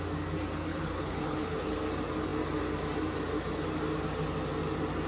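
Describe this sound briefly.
Steady mechanical hum and hiss of a ventilation fan, with a low drone underneath.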